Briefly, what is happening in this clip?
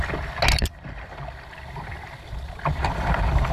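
Kayak paddle strokes splashing and dripping on calm river water.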